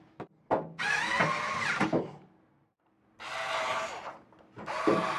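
Cordless electric screwdriver driving the screws of a microwave oven's sheet-metal cover, in three short runs of about a second each, its motor pitch bending as the screws tighten, with a couple of light clicks before the first run.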